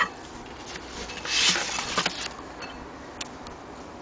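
Handling sounds: a short scrape at the start, a rustle lasting about a second from about one and a half seconds in, and a faint click near the end.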